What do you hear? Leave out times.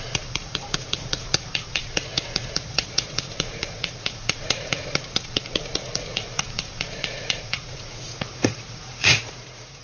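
Spice shakers handled and shaken over chopped vegetables in a ceramic baking dish.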